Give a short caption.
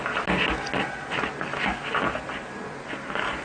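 Hand kneading a soft dough of grated boiled potato and cooked semolina in a plastic bowl: irregular soft squishing with small knocks of the hand against the bowl.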